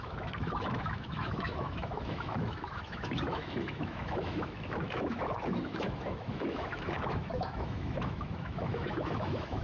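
Wind buffeting the microphone over the sound of sea water lapping and slapping irregularly against a drifting boat's hull.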